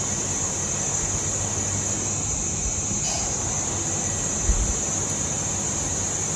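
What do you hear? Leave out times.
Steady high-pitched insect chirring.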